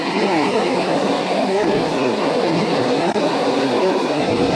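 Surf washing onto a sandy beach: a steady rush of small breaking waves.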